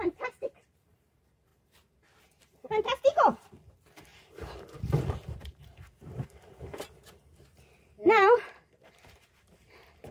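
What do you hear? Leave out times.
Snatches of people talking, too unclear to make out.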